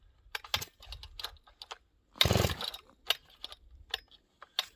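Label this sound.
chainsaw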